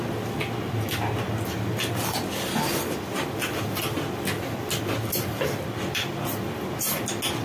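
Eating sounds: irregular soft wet clicks and smacks of chewing and of fingers mixing rice and curry on plates, with a few louder clicks in the second half.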